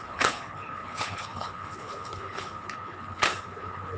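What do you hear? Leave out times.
Kraft-paper plant bag rustling and crinkling as it is handled, with several sharp crackles of the stiff paper.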